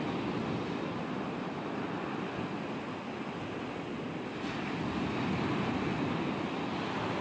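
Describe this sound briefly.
Sea surf: waves breaking and foaming up the shore in a continuous rush that swells and eases as the waves come in.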